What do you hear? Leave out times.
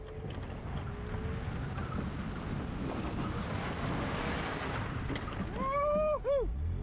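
Suzuki SUV driven hard on dirt: engine and tyre noise.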